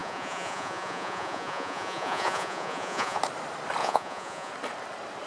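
Shallow river rushing steadily over stones, with footsteps crunching on a pebble bank, a few sharp scrunches between about one and a half and three and a half seconds in.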